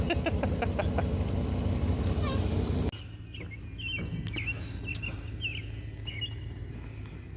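Outboard motor on a small fishing boat running steadily with a low, pulsing hum. About two and a half seconds in it cuts off abruptly, and birds chirp over a faint low hum.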